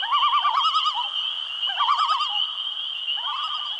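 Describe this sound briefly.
Nature sound bed of animal calls.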